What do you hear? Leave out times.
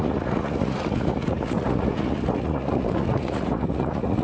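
Steady rushing noise of a husky-drawn sled running downhill over snow, the runners hissing on the snow and wind buffeting the microphone.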